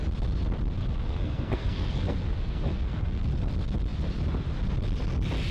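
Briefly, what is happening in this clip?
Steam locomotives R761 and D3 639 starting away slowly: exhaust chuffs.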